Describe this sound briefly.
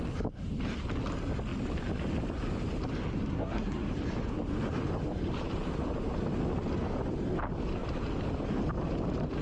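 Wind buffeting the camera's microphone on a fast mountain-bike descent, a steady loud rush, with the Fezzari La Sal Peak's tyres rolling over the dirt trail and scattered clicks and knocks from the bike over bumps.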